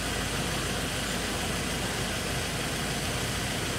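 Steady faint background hum with no distinct sounds in it, the ambient noise of an outdoor interview during a pause in speech.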